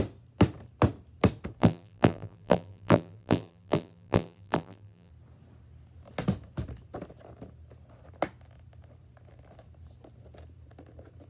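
A plastic toy lightsaber blade strikes a hard plastic blister package over and over, about two and a half sharp whacks a second, to beat the package open. The hitting stops about four and a half seconds in. Two more single whacks follow, then faint crinkling of the plastic pack being handled.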